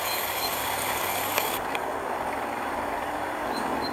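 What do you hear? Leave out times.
Steady rumble of distant vehicle traffic.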